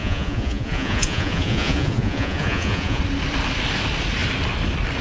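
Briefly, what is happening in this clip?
Wind buffeting the microphone of a camera carried on a hardtail mountain bike being ridden, a steady loud rush with strong low rumble and no break.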